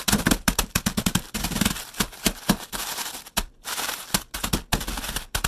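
A sleeve of Ritz crackers crushed by hand inside its plastic wrapper, the crackers crunching and crackling in a quick, irregular string of sharp snaps.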